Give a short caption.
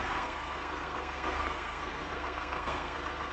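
Tractor diesel engine idling steadily with a low, even pulsing rumble.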